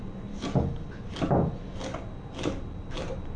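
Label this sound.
knife chopping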